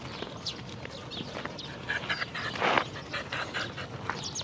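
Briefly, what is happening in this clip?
Birds chirping and calling in short high notes.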